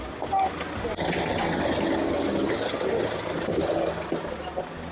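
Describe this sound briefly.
People getting out of a car.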